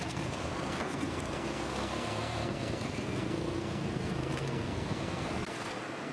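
Street traffic: motor vehicles and motorbikes running past in a steady, dense rumble. The low rumble drops away near the end.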